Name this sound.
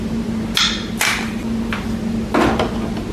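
printer ink tank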